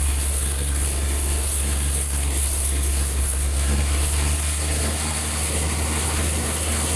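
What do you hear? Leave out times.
Large band sawmill running steadily as it saws through a big trembesi (rain tree) log, a constant machine drone with a high hiss.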